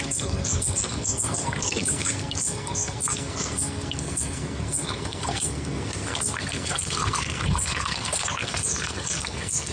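Water splashing and dripping as raw pig intestines are lifted, squeezed and rinsed by hand in a basin of water, with small birds chirping over and over in the background.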